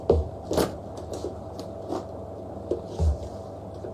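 A handbag and its strap being handled as it is slung on crossbody: a few faint, scattered clicks and rustles, with a soft thump near the start and another near the end.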